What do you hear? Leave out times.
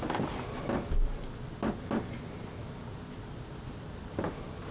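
A few faint, short knocks and rustles over quiet room tone.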